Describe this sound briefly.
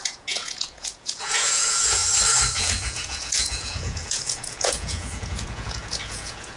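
Drone kit packaging and accessories being handled and rummaged through.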